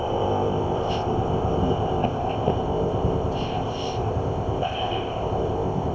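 Steady background hum and hiss of room noise, with a couple of faint clicks.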